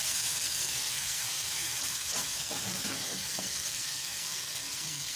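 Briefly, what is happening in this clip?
Homemade longganisa sausages sizzling in hot fat and sweet glaze in a frying pan, the sizzle slowly fading.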